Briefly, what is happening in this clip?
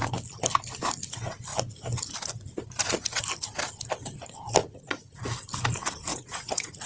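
Crunching and chewing from bites of a crisp chocolate-dipped snack held right at the mouth: a dense run of sharp crackles throughout, with chewing sounds between bites.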